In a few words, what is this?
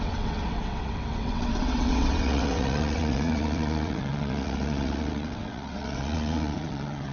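chainsaw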